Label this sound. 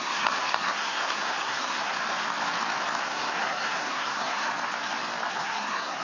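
audience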